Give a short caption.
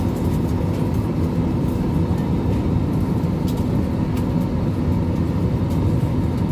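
Steady airliner cabin drone of engines and airflow, with a low hum and a fainter higher whine held throughout.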